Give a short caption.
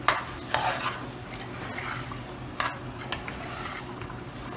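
A spoon stirring chicken and chopped vegetables in a pot, scraping and clicking against the pot at irregular intervals over a steady sizzle of the food frying.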